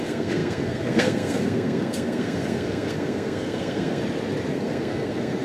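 Paperback book handled and its pages turned, with two short crisp paper sounds about a quarter second and a second in, over a steady low room rumble.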